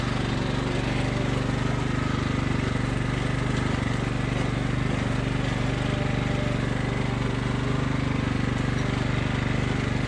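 Riding lawn mower's small engine running steadily under load as the mower drives through a muddy, water-filled rut.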